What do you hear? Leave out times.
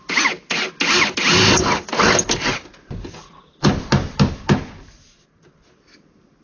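Hammer tapping on a metal gutter at the roof edge.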